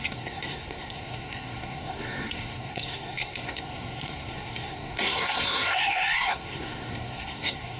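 A day-old kitten mewing once, a thin, high call of a little over a second that wavers up and down in pitch, while the blind litter jostles for a teat. Faint soft clicks are heard around it, and a brief scratchy sound comes near the end.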